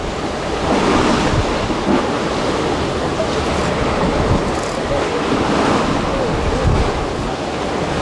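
Sea water washing against a pier with wind buffeting the microphone: a steady rushing noise, broken by a few short dull knocks.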